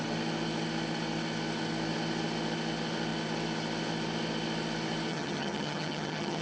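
Industrial straight-stitch sewing machine running steadily to wind thread onto the bobbin, a loud, even whir that rises briefly in pitch as it comes up to speed at the start.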